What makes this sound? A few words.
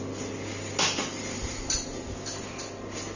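knocks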